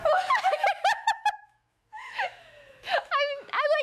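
Women laughing and giggling in short bursts, breaking off suddenly for a moment about halfway before starting up again.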